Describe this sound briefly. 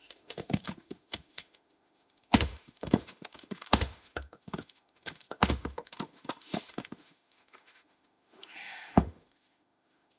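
Electric chainsaw cutting through wood off-cuts in two long runs, its motor whine rising and falling under load.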